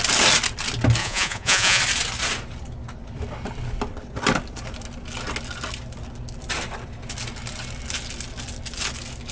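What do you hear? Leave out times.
A Panini Select trading-card hanger box being torn open by hand.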